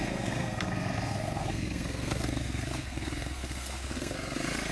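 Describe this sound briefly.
Blata 125 enduro bike's engine revving up and down in low-speed bursts as it claws along a muddy creek bed, with water splashing under the front wheel.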